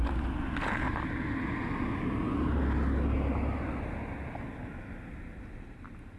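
Low wind rumble on the microphone while riding, with a vehicle passing that swells about two and a half seconds in and then fades away; everything grows quieter toward the end.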